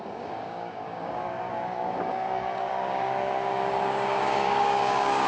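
ATV engines running at high revs down a dirt drag strip, the sound growing steadily louder as the quads come on.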